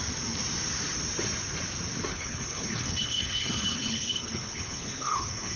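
Passenger coaches of a departing express train rolling past: a steady rumble of steel wheels on the rails with occasional clicks over rail joints, and a brief high wheel squeal a little after halfway.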